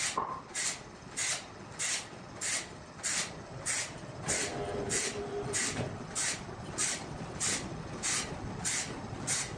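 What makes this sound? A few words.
band sawmill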